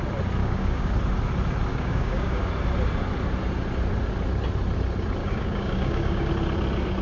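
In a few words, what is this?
road traffic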